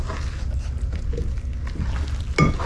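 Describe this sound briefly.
A spoon scraping and clinking irregularly against a ceramic mixing bowl as cake batter is stirred by hand, over a steady low hum.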